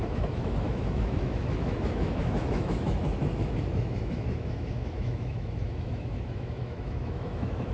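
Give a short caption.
Empty CSX autorack cars of a freight train rolling past at close range: a steady rumble of steel wheels on the rails, with clickety-clack as the wheels pass over rail joints.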